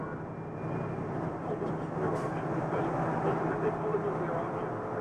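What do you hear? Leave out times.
Steady engine and road noise inside a semi-truck cab on a wet highway, with an indistinct voice from the cab radio underneath.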